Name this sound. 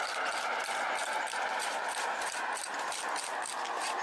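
spade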